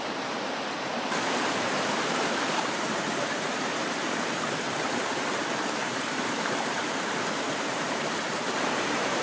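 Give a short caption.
A steady rushing noise with no distinct events.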